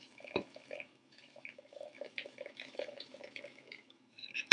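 Warm cream trickling from a stainless-steel saucepan into a ceramic mixing bowl while a wire whisk stirs it into the egg yolks, with a string of soft taps from the whisk. A knock about half a second in and a couple of sharper knocks near the end.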